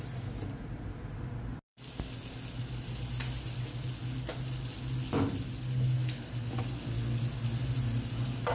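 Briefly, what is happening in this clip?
Steady kitchen hiss and low hum at the stove, broken by sharp clicks and knocks as a plastic cooking-oil bottle and food containers are handled and oil is poured into a frying pan, about seven clicks in all.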